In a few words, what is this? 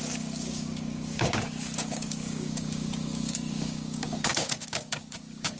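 fish flapping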